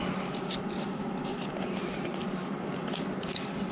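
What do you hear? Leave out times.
Carving knife slicing and scraping into a hard block of wood, a faint even cutting sound with a few small sharp clicks scattered through it.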